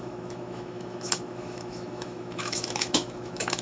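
Plastic nail-art sticker sheet and its clear cellophane sleeve crinkling and clicking under the fingers as the stickers are pushed back into the packaging. Scattered soft ticks, a sharp click about a second in, and a flurry of crinkling in the last second and a half, over a faint steady hum.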